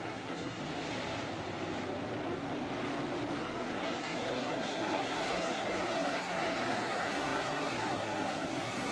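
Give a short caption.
Engines of a field of dirt-track race cars running at racing speed, several at once, swelling and fading as cars pass.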